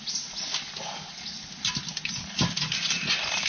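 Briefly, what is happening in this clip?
Scattered metal clanks and scrapes as a cast-iron Dutch oven is set on a campfire grate and hot coals are piled onto its lid.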